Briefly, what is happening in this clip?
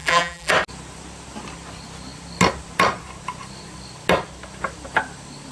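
Claw hammer driving nails to fix a steel door hinge onto a thick wooden plank.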